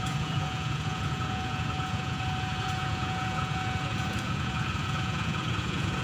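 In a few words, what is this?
diesel locomotive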